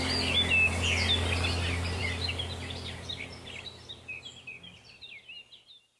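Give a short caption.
Birds singing in short chirps over a low steady hum, the whole fading out gradually.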